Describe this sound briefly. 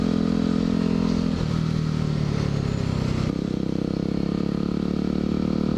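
A 2010 Yamaha WR250R's 250 cc single-cylinder four-stroke engine accelerating away and running through the gears.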